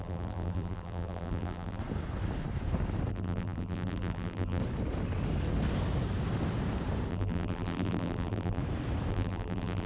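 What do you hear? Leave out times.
Wind rushing over an action camera's microphone while skiing downhill, with the hiss of skis sliding on groomed snow.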